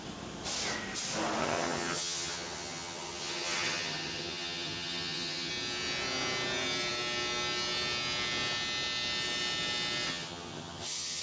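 A DISA foundry moulding machine running through its cycle, its crank linkage swinging. A burst of rushing noise comes about a second in, then a steady high whine made of many tones lasts several seconds, and another burst of rushing noise comes near the end.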